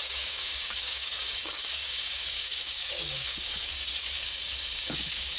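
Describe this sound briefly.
Shelled peanuts dropped into hot oil in an iron karahi.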